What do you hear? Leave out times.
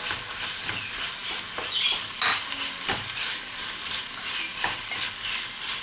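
Chopped zucchini, green beans and carrots sizzling in oil in a stainless steel pot while a wooden spoon stirs them, scraping and knocking against the pot. The sizzle is a steady faint hiss, and the spoon gives a few sharp knocks.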